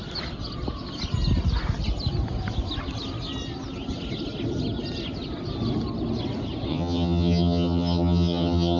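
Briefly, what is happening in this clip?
Footsteps crunching through snow at a walking pace.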